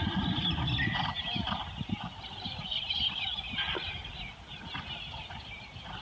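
A horse's hooves thudding on turf as it lands over a show-jumping fence and canters on, the thuds thinning out after a couple of seconds. Birds chirp throughout.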